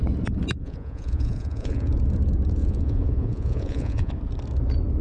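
Steady low rumble of a fishing boat's engine running, with a few sharp knocks about half a second in as the rod and reel are handled.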